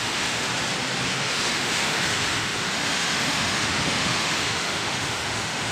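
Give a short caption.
Steady hiss of rain, with a faint low rumble underneath from the diesel locomotives approaching.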